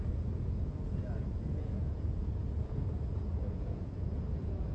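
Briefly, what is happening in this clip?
Escalator running steadily downward, an even low rumble of its moving steps and drive.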